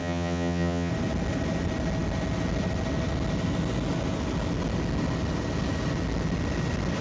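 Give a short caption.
Helicopter in cruising flight, heard from inside the cabin: a loud, steady rotor and engine rumble with a faint steady whine over it.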